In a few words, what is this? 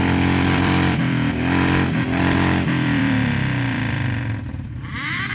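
motorcycle engine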